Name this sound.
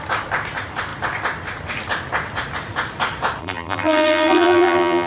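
clapping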